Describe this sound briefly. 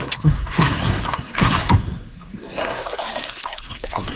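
Irregular knocks, clunks and scraping on a small boat's hull and fittings, with bursts of rustling, as fishing gear is handled aboard.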